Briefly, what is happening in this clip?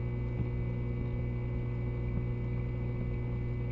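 Steady electrical hum from a 29-gallon Biocube reef aquarium's running equipment.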